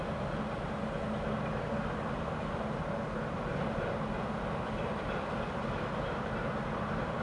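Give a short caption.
Diesel engine of a DR1A diesel multiple unit running steadily as the train creeps slowly forward, a constant low drone with a steady hum.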